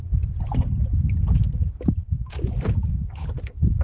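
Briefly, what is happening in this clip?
Water trickling and splashing against a small fishing boat, with a low rumble of wind on the microphone and scattered knocks.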